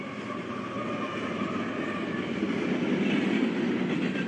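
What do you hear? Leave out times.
Union Pacific freight train passing close by. The diesel locomotives go past with a steady whine over the rumble.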